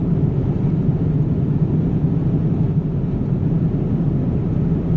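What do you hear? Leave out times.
Steady cabin noise of a Boeing 787 Dreamliner in cruise, heard from inside the cabin: an even, deep rush of airflow and engine noise.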